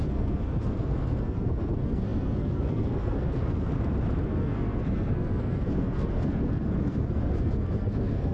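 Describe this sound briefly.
Steady road and wind noise from a Tesla Model Y Long Range being driven: tyres on the road and rushing air, heaviest in the low end and even throughout.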